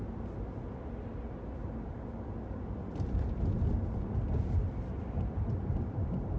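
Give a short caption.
A car heard from inside the cabin, pulling away from a standstill.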